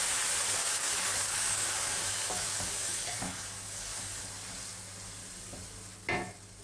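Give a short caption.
Onion paste frying in hot oil in a karahi: a loud sizzle that dies down steadily as the onion's water cooks off.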